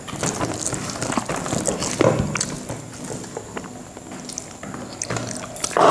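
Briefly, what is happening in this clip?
Close-miked sounds of eating rice and chicken curry by hand: chewing, lip smacks and small wet clicks of fingers in the food.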